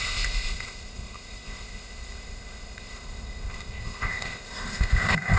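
Low wind rumble and handling noise on a GoPro mounted on a ski pole, with rustling and a sharp knock against the mount about five seconds in.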